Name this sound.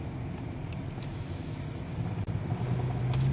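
car engine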